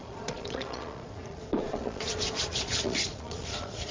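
A sharp click from a plastic lotion bottle a little before halfway, then a run of short, wet squelching and rubbing strokes as lotion is squeezed out and worked between the hands for a foot massage.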